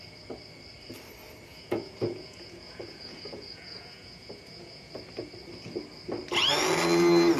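Attila scooter starter motor run on the bench from a battery: a few light clicks as the lead touches the terminal, then about six seconds in it spins up with a rising whine and runs for about a second, starting again near the end. It runs smoothly, the sign of a working starter.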